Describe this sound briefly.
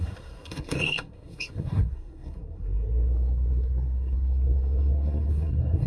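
Car door and cabin sounds.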